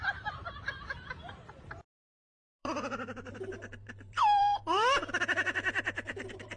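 A ginger domestic cat yowling after a short silent break: long calls that rise steeply in pitch, then a fast stuttering run that sounds like laughter. Before the break, a laughter-like voice fades out.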